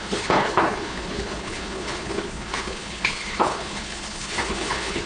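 Spatula stirring and scraping egg fried rice in a metal pan, over a steady sizzle of frying, with a few sharper clinks and scrapes of the spatula against the pan.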